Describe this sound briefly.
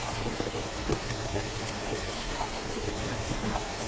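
Underwater hydrophone sound with J pod killer whales passing.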